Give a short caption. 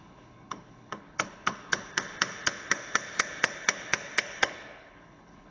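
A hand tool tapping against metal under the hood at the variable valve timing (VVT) solenoid of a 4.2 L straight-six: about sixteen sharp, rapid taps.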